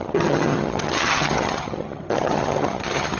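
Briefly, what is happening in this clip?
New Year's Eve fireworks and firecrackers going off all around: an almost unbroken series of irregular bangs and crackling.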